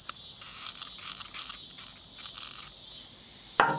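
Steady, high-pitched insect chirring in the background, with a few faint light clicks, then a sudden loud knock just before the end.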